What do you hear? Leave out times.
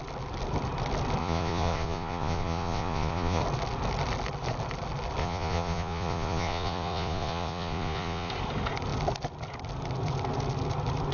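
Wind rushing over the microphone of an action camera on a racing bicycle moving at speed in a pack: a loud, steady rush of noise that drops briefly a few times.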